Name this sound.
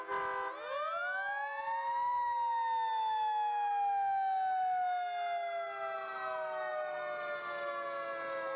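siren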